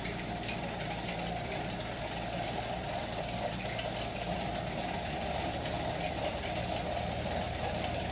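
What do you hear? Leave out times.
Steady city street traffic noise with car engines running, heard while riding along on a bicycle.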